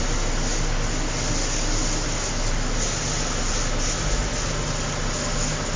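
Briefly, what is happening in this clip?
Steady machine hum with a low drone, like a fan or motor running, with water and a plate being rinsed in a steel sink.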